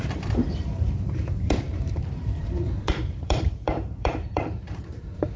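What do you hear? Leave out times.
Scattered sharp knocks of a large knife striking through a carp onto a wooden chopping block.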